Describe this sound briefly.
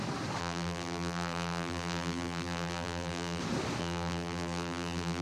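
Off-road vehicle wading through deep floodwater: a steady rush and slosh of churned water, with a low engine hum beneath.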